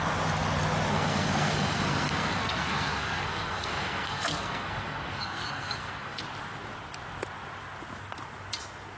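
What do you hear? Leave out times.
Irregular sharp clicks and knocks of the Safetrax rail-barrier parts being fitted onto their posts, over a steady rush of distant traffic that slowly fades. A few faint bird chirps.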